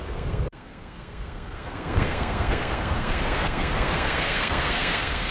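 Recording of ocean surf: a steady wash of breaking waves that drops off abruptly about half a second in, then swells back up over the next second and runs on at full strength.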